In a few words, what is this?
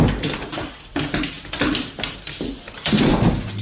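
knocking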